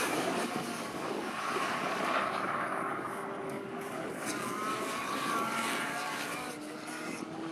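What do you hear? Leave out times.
Racing cars' engines running hard as they lap the circuit, the engine note rising and falling.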